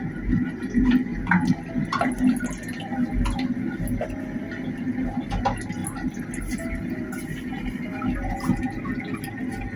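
Soybean oil being poured from a plastic bottle into a non-stick frying pan, with a few faint scattered clicks.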